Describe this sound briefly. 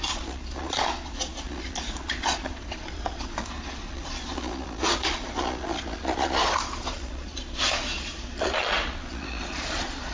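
A small kraft cardboard box is handled and opened and tissue-paper wrapping is pulled out.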